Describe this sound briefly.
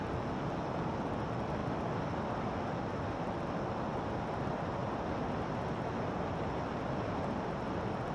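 Steady rush of wind and engine noise from a light aircraft in level cruise, unchanging throughout.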